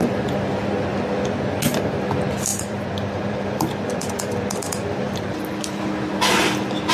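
Scattered light clicks and a few sharper snaps from hand tools working a ceiling fan's circuit board, a soldering iron and a plunger-style solder sucker pressed to the solder joints while desoldering. Near the end come two short scraping rustles as the board is handled on newspaper.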